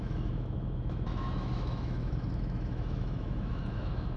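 A steady low engine rumble with a constant hum running underneath, unchanged throughout; a short click about a second in.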